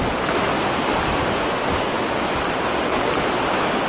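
Steady rush of rough sea surf breaking on a rocky shore, with a few faint clicks.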